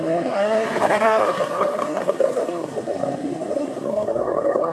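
Duck boat's Yamaha 25 motor running hard. Its pitch rises about a second in, falls away, then settles into a steady drone as the boat runs across shallow flooded ground.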